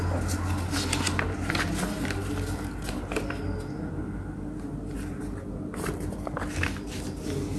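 A sheet of paper being unfolded, folded and creased by hand on a wooden table: irregular crinkles and soft rustles. A steady low hum runs underneath.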